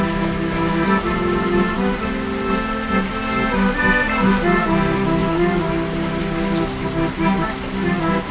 Lądek-Zdrój, Pologne - Accordion
The neighbour is playing accordion.